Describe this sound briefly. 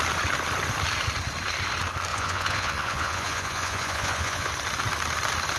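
Vehicle engine running steadily while driving, with road and wind noise.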